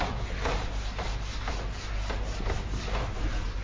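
Hand-held eraser wiping marker writing off a whiteboard in quick back-and-forth rubbing strokes, about two to three a second.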